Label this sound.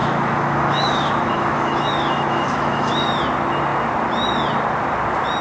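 bird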